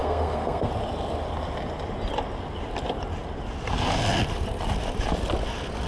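Road traffic passing, with low wind rumble on the microphone. Scattered light clicks and rustles come from handling a folded rubber bicycle inner tube.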